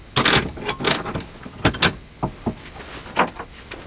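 A few faint, scattered clicks and light metallic knocks as the steel parts of a homemade circular-saw blade-lift mechanism are handled and fitted: the lead screw set in its welded pivot sleeve.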